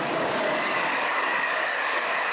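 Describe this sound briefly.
A train of SNCF Corail passenger coaches running past on the rails.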